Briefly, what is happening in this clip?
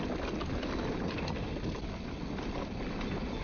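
Loud, steady rush of wind on the microphone mixed with the rolling and rattling of a mountain bike ridden along a trail, with small knocks as it goes over bumps.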